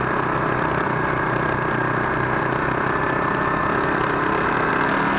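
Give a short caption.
Honda CRF250Rally's single-cylinder four-stroke engine running steadily while riding along.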